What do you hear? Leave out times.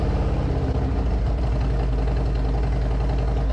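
Harley-Davidson Road Glide Special's Milwaukee-Eight V-twin starting through freshly fitted TAB Performance Zombie straight-through slip-on mufflers.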